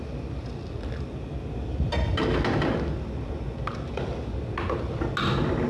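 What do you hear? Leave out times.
Cooking spoon stirring rice and water in an aluminium pot, knocking and scraping against the pot.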